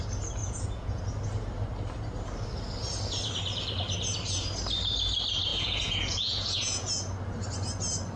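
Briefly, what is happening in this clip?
Birds calling in short, repeated chirping phrases.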